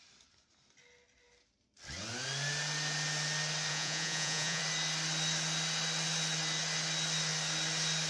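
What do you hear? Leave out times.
Bosch GSS 2300 electric orbital sander switched on and spinning up to a steady motor hum and whine as it sands a wooden board.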